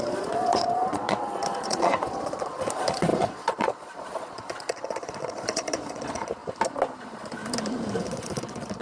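Small metal trimmer parts and hand tools clinking and knocking as they are handled on a workbench. There is a handful of sharp clicks, the loudest about a second in and again near seven seconds.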